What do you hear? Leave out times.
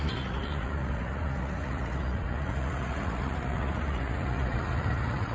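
Steady low rumble of road and wind noise from a moving vehicle, with other traffic going past, including a bus.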